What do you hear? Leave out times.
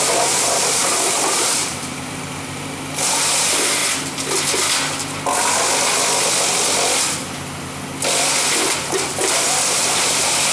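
Yulong XP1300 mobile wood chipper, driven by a 110 hp diesel engine, running steadily while logs are fed in. Each log brings a loud stretch of chipping noise over the engine. Between logs the chipping stops and only the engine's hum remains.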